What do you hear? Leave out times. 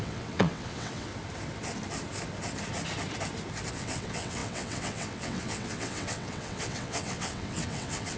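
Colored pencil scratching faintly on paper in quick, repeated strokes.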